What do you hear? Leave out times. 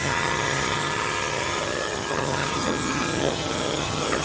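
Electric dog-grooming clippers running steadily with a constant motor buzz as they shear the dog's coat. A low bass thumping sits underneath, coming from outside the grooming room.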